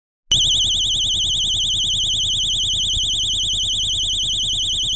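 DNI4000 12 V piezoelectric siren sounding: a loud, high-pitched tone that warbles rapidly up and down. It starts abruptly about half a second in and cuts off suddenly near the end.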